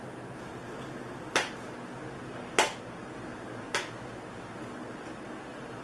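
Three sharp clicks, about a second apart, over a steady low background hiss.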